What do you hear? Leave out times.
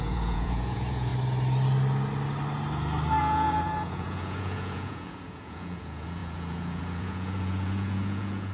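Heavy trucks passing, their diesel engines rising and falling in pitch as they go by.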